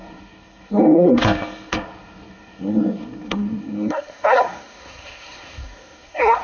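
A hunting dog baying repeatedly at a treed bobcat, with the sharp snap of a compound bow being shot about a second in and a second knock half a second later.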